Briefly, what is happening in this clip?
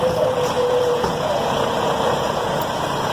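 Fire engine idling steadily close by.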